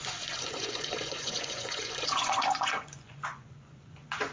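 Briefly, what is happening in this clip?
A stream of urine splashing steadily into a urinal.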